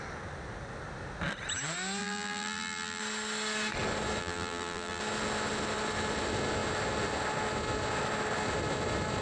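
Electric motor of a HobbyKing Breeze RC glider spinning up about a second in, its whine rising quickly and then holding a steady pitch, heard through the plane's onboard camera. A sharp knock about three and a half seconds in, then a steady rush of wind over the motor's whine as the plane flies.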